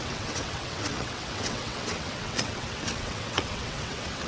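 Light, small metallic clicks, about one every half second, as brake pads and a pad pin are handled and fitted into a dirt bike's rear brake caliper.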